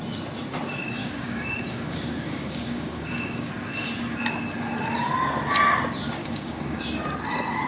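Small birds chirping in the background, short high chirps repeated again and again over steady low background noise. About six seconds in there is a brief, louder call that rises and falls.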